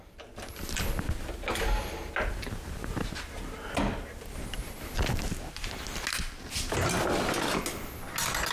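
Kitchen handling: a metal spoon scraping and knocking against a jar and a small saucepan as coconut butter is scooped into the pan, with scattered clinks and knocks and a stretch of scraping about three quarters of the way through.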